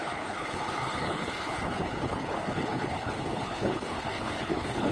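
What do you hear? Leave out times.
Pile-drilling rig running steadily as it spins a steel pipe pile down into the ground, an even machine noise with no hammer blows.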